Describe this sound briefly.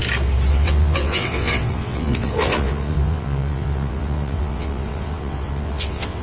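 Light metallic clicks and taps as a stainless-steel drain grate and a spirit level are handled and set on it.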